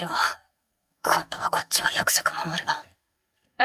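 Japanese anime dialogue: a character speaking in two short phrases, the second longer, with a brief pause between.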